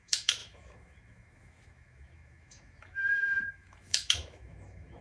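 A single short whistled tone, steady in pitch and lasting about half a second, is the loudest thing. Two quick sharp clicks come shortly before it and two more shortly after it.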